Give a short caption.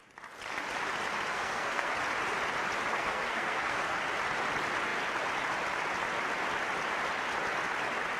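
A concert hall audience applauding.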